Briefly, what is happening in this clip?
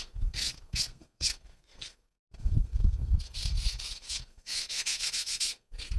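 Sandpaper rubbed by hand along the edges of drawer pieces in runs of quick back-and-forth strokes.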